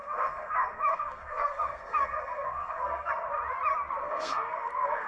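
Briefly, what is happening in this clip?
A pack of deer hounds in full cry, many overlapping bays blending into one continuous chorus as they drive a deer on its trail.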